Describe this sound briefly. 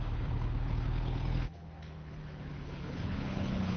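Car engine sounds: a steady low idle.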